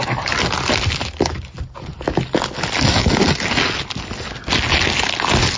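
Plastic shrink wrap on a cardboard box crinkling and crackling irregularly as fingers handle and pick at it to get it off.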